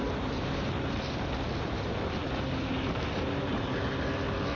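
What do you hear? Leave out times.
Vehicle engine running while driving, its pitch shifting now and then, over loud steady road and wind noise.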